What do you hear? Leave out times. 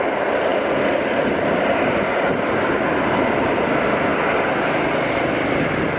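Twin-engine jet airliner running its engines at takeoff power during the takeoff roll: a loud, steady jet roar.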